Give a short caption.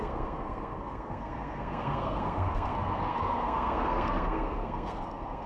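Road traffic heard from a moving bicycle: a steady rush of wind and passing cars.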